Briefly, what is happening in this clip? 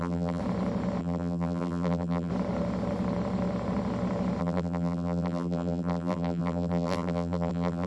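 A city bus's Caterpillar C13 ACERT diesel engine running steadily, heard from the rear seats.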